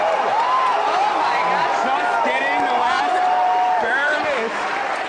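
Crowd in a large room clapping, with many voices talking and calling out over the applause.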